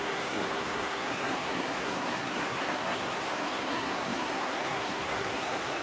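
Mountain stream running over rocks and gravel: a steady, even rush of water.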